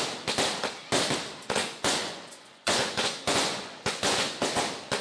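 A Standard 'Speed 100' 100-shot fireworks cake firing shot after shot: a rapid string of sharp bangs, about two or three a second, each one fading off before the next.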